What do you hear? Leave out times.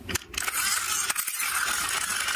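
Small plastic toy cars handled in a cardboard box: clattering, scraping and rapid clicking.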